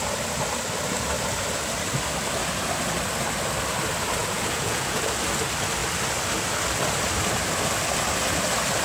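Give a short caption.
Forest stream rushing down a narrow channel cut in layered rock, tumbling over small cascades: a steady rush of water that grows gradually louder.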